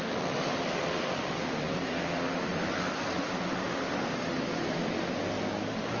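Several flat-track racing motorcycles running hard together, their engines overlapping in a steady loud drone with pitches that waver up and down as the riders work the throttle through the turns.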